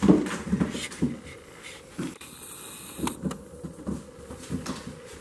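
A cat batting and pouncing on a piece of food on a hardwood floor: irregular soft knocks and scuffs of paws and the morsel on the wood, the loudest a little under half a second in.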